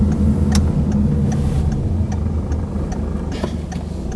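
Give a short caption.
Peugeot 3008 engine and tyre noise heard from inside the cabin while driving.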